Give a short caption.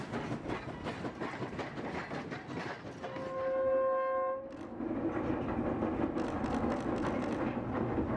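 SY-class 2-8-2 steam locomotive working a passenger train over a level crossing.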